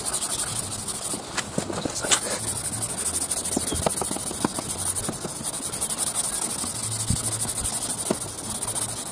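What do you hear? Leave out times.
Hand sanding pad rubbed in strokes over a yellowed plastic headlight lens of a Jaguar S-Type: a steady scratchy hiss with small clicks, the first abrasive stage of a headlight restoration.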